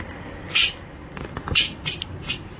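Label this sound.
plastic bag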